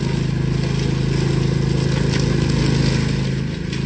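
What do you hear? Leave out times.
Rabbit RM983X mower's engine running steadily as its cutters chop through undergrowth and branches, with scattered cracks and snaps of breaking wood.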